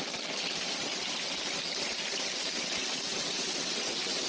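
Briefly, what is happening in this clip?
Heavy rain falling steadily on a wet concrete yard: a dense, even hiss of drops and splashing.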